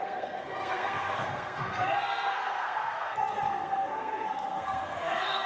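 Indoor volleyball rally: a few thuds of the ball being struck and players landing on the hard court, under shouting voices in a large hall.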